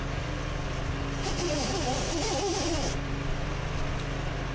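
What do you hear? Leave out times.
Electric arc welding on a tractor's hydraulic lift cylinder, in several short bursts of crackling hiss. A steady low hum runs underneath.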